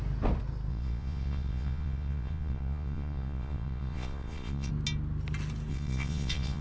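Pickup truck engine idling steadily, with one sharp knock under half a second in and a few light clicks later on.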